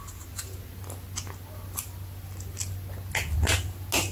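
Snap-on lid of a small plastic pot being worked loose and pried off: faint ticks, then a few sharp plastic clicks and pops near the end, the last one the loudest.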